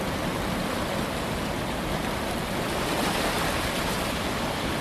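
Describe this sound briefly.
Ocean surf: a continuous wash of water.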